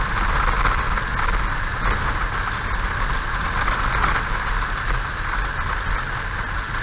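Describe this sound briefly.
Car driving slowly on a gravel road, heard from inside the cabin: a steady low rumble of engine and road, with a constant hiss of tyres on the gravel.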